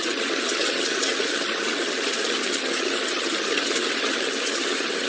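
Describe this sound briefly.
Rain ambience track: a steady hiss of rainfall with scattered small drop ticks.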